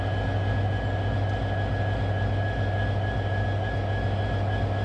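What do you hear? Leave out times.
Canadian National diesel-electric locomotive idling: a steady low drone with a fast low throb under it and a few faint steady higher tones.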